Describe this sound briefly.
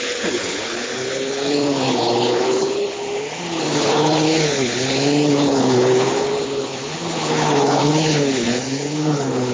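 Bissell Powerforce upright vacuum cleaner running over carpet.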